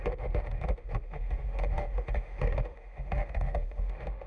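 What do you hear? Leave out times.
Clam dredge dragging through sand on the seabed, heard underwater.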